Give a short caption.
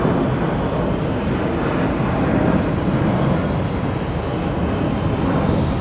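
Boeing 737 jet engines at climb power just after takeoff, heard from the ground as a steady, loud rumbling jet noise.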